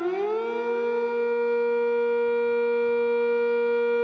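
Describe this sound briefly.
Sentry 10V outdoor warning siren sounding a loud, steady alert tone.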